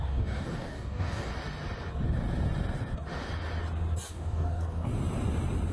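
Compressed air hissing through an inflator chuck into a punctured motorbike tyre, with a few short surges of hiss, the strongest about four seconds in. A steady low hum runs underneath.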